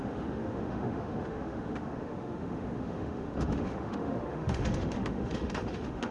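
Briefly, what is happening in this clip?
Steady road and engine noise heard inside a car cruising at highway speed.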